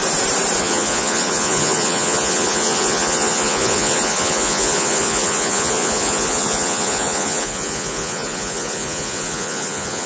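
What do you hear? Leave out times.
Touchless automatic car wash spraying high-pressure water and foam jets onto a car.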